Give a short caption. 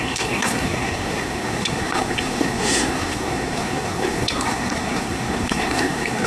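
Close-up mouth sounds of eating: crisp crunching of fresh lettuce leaves and chewing of noodles.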